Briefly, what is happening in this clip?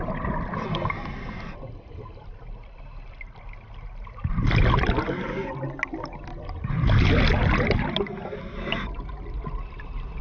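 A scuba diver's exhaled breath bursting from the regulator as bubbles, recorded underwater.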